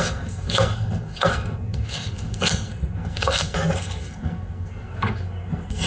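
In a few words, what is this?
knife chopping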